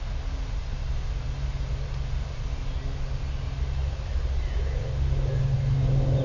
Berlin, Buch, Mittelbruch / Torfstich - wetland, nature reserve
20:00 Berlin, Buch, Mittelbruch / Torfstich 1